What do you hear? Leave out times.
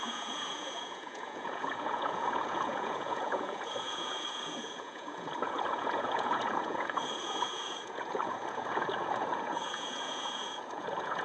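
Scuba diver breathing through a regulator underwater.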